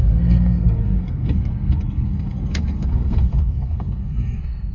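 Low, steady rumble of a car's engine and tyres heard from inside the cabin while driving, easing off gradually, with a few faint clicks.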